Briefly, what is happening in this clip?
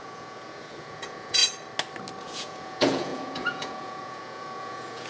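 Knocks and clatter of a wood stove being loaded with a log and its door and cabinet shut.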